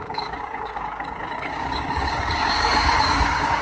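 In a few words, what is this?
truck engine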